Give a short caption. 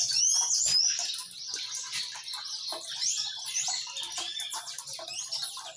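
Water trickling and dripping as it falls from the top of a homemade cement-column fountain into its plastic basin.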